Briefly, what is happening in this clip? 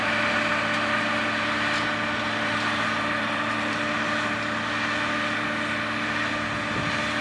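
Hidromek MG 330 motor grader's diesel engine running steadily as the machine grades soil, its sound slowly fading as it drives away.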